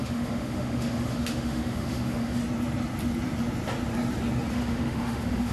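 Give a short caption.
Food sizzling on a hibachi steel griddle under a steady low hum from the exhaust hood overhead, with a few sharp clicks of a metal spatula on the griddle.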